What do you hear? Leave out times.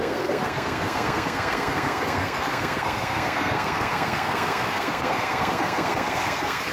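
Wind rushing over the microphone of a motorcycle moving at highway speed, a steady noisy rush that buries the engine.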